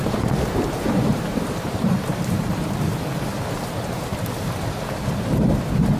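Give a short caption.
Steady rain with thunder.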